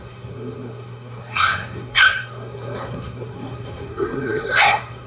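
Australian Shepherd puppies yipping: two short high yips about one and a half seconds in, then a longer call near the end that starts low and rises sharply in pitch.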